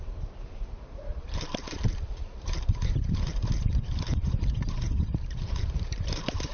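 Miniature 1.6cc four-stroke hit-and-miss model engine being coaxed to start, giving a run of sharp pops about three a second for several seconds as it fires intermittently. Heavy low rumble underneath.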